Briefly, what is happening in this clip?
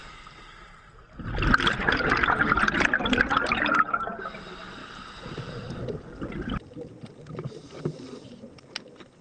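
Scuba diver breathing through a regulator underwater.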